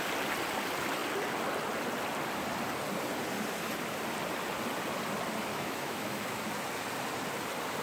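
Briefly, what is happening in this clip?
Waterfall and creek water pouring and splashing over rocks: a steady, unbroken rush.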